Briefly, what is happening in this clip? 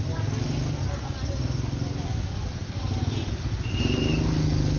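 Busy open-air market lane: people talking over a steady low rumble of motorcycles and traffic.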